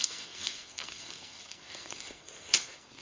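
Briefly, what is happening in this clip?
Machete chopping through brush and small saplings.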